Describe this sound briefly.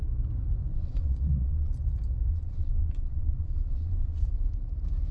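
Rummaging through the contents of a garbage bin: scattered rustles, clicks and rattles of packaging.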